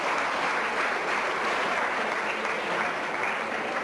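Seated audience applauding steadily.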